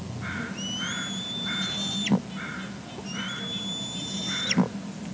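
A webcam's pan-tilt motor whining in two long, steady, high tones, each ending in a sudden drop as the camera stops moving. Under them run short bird calls repeated about twice a second.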